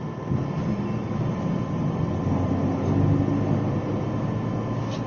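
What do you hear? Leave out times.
Steady rumble of a moving train heard from inside the carriage.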